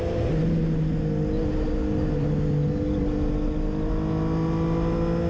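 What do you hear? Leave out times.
Triumph Street Triple RS's three-cylinder engine heard on board at track speed.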